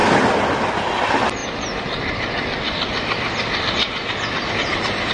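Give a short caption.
Indian Railways diesel locomotive horns sounding four long blasts as trains pass close by at speed.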